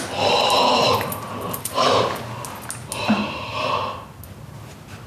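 A person breathing out in soft, airy sighs, three times, the middle one the loudest, then near silence for the last second or so.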